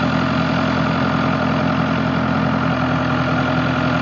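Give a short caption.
1992 JCB 1400B backhoe loader's diesel engine running steadily.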